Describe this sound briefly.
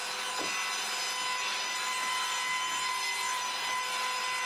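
Power saw cutting through timber beams: a steady, high-pitched whine that keeps an even pitch.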